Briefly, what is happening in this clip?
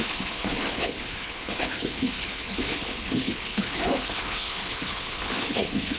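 Metal spatula scraping and stirring chunks of elephant foot yam, potato and rohu fish frying in sizzling oil in an aluminium karahi.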